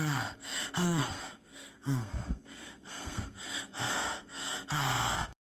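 A teenage boy gasping and panting hard, startled awake: about seven sharp breaths roughly a second apart, several with a short falling catch in the voice. The sound cuts off suddenly near the end.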